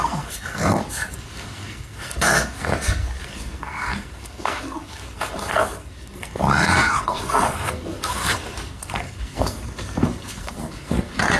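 A dog grumbling and growling in short, irregular bursts as it squirms and rolls on carpeted stairs, with one longer call that rises and falls about six and a half seconds in.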